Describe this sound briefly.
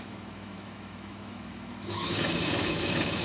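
Sewing machine stitching in two runs.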